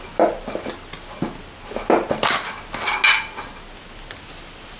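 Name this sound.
power tool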